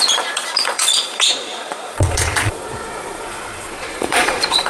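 Table tennis ball clicking off the bats and the table in a rally: sharp, irregular clicks, the loudest right at the start and another about four seconds in, with short high squeaks of shoes on the hall floor.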